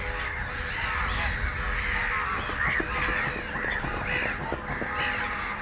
Moorlinse, Buch, Berlin - Easter morning ambience /w water birds
Lots of water birds at the Moorlinse pond, esp. Black-headed gulls (Lachmöwen, Chroicocephalus ridibundus). Easter church bells
(Tascam DR-100MKIII, DPA 4060)
Berlin, Germany, 17 April 2022, 10:00